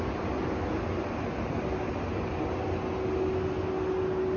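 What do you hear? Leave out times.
EF81 electric locomotive pulling out and passing close by: a steady running hum with two held tones over the rumble of its wheels on the rails.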